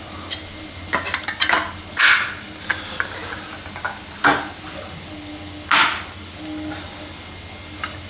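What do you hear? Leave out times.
3D-printed plastic model submarine parts knocking together as they are handled and fitted. A few light taps.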